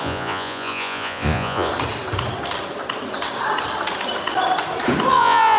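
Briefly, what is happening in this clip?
Table tennis ball clicking off bats and table in rallies, the sharp ticks echoing in a large sports hall over a hubbub of voices from other tables.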